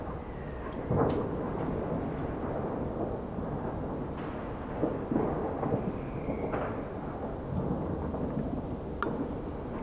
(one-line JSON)
{"title": "Berlin Bürknerstr., backyard window - new years eve", "date": "2009-12-31 23:30:00", "description": "new years eve, fireworks 30 min before midnight, snowing", "latitude": "52.49", "longitude": "13.42", "altitude": "45", "timezone": "Europe/Berlin"}